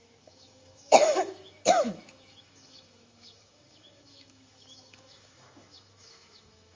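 Two short coughs less than a second apart, over faint bird chirps.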